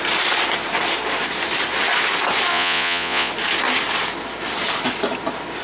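Packaging rustling and crinkling as items are handled and pulled from a bag, in irregular crackles and scrapes that die down near the end.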